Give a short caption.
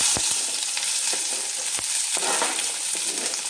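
Chopped onions and green chillies sizzling in hot oil in an aluminium kadai, a metal spoon scraping and knocking against the pan as they are stirred.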